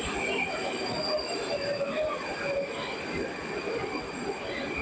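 Moscow Metro train running on the rails, a loud steady rumble with high-pitched wheel squeal.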